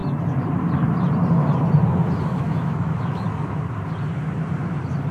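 Outdoor ambience: a steady low background hum with faint, scattered bird chirps.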